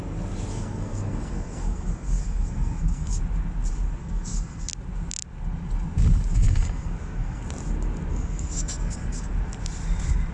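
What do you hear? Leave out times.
Car cabin noise while driving slowly: a steady low rumble of the engine and the tyres on the road, with a single low thump late on.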